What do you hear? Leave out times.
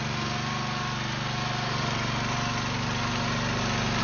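Remote-controlled weed mower's small petrol engine running steadily under load as the cutter chops through dense tall weeds.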